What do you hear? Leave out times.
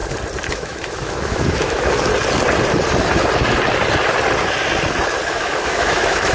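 Electric skateboard riding on a road.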